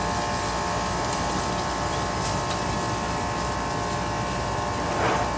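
A steady buzzing hum made of several even tones, with a faint rattle of metal parts being handled about five seconds in.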